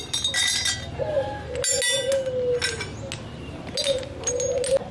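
Small metal bicycle parts clinking against each other as they are picked up and handled, in four or five short bursts of clinks.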